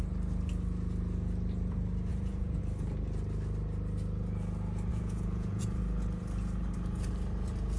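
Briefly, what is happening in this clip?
Houseboat's motor running steadily with a low drone as the boat moves slowly across the water.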